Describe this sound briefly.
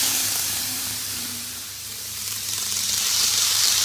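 N-gauge model of a Tokyu 5050 series 4000-subseries electric train running on its track.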